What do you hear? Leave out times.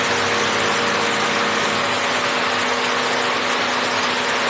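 Fiber laser marking machine with a rotary chuck running while it engraves a turning part: a steady hiss over a constant machine hum.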